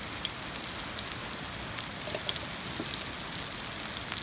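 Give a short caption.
Cherry tomatoes sizzling in hot oil in a cast iron skillet, over the steady rush of a fast-flowing river swollen by rain.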